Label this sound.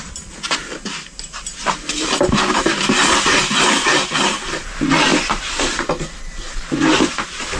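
rooster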